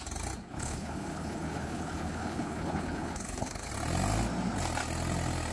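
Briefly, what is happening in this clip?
Swaraj tractor's diesel engine running hard and revving up and down as the tractor, on cage wheels, struggles to climb out of deep mud.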